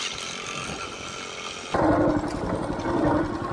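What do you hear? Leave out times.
Small boat's motor running with the boat under way, with water and wind noise along the hull.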